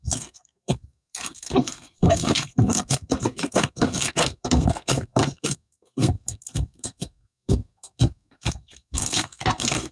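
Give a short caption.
Clear glitter slime being squished, poked and stretched by hand.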